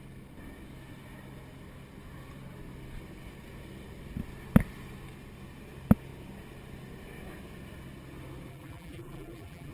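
Steady wind and water noise of a sailing catamaran under way, with a low steady hum underneath. Around the middle come two sharp knocks about a second and a half apart.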